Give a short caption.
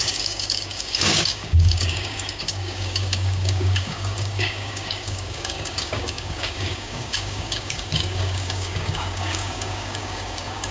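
Dollops of puff puff batter dropped by hand into a pot of hot oil, the oil sizzling as they go in.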